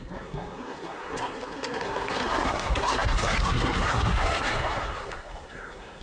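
Shallow seawater sloshing and splashing around rocks at the shoreline, building to its loudest about three and a half seconds in and then easing off.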